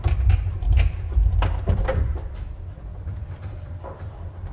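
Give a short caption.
Vintage traction elevator car travelling in its shaft.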